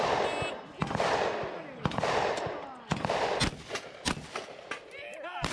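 A string of seven gunshots at roughly one-second intervals from a cowboy action shooting run, each crack followed by a short ringing, echoing tail.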